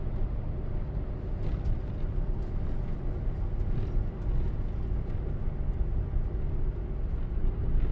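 Steady low rumble of road and engine noise inside the cab of a vehicle driving along a motorway.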